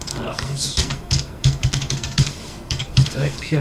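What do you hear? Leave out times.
Typing on a computer keyboard.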